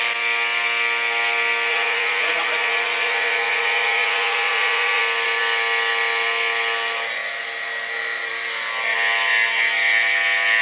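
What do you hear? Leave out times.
Battery-powered electric oil transfer pump running steadily with a buzzing whine, pumping gear oil into the gearbox and transfer box.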